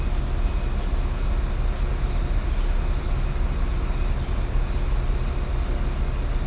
Dongcheng Rd., Dongshan Township - Under the railway track
Under the railway track, Traffic Sound, Birdsong sound, Trains traveling through, Hot weather
Yilan County, Taiwan, July 2014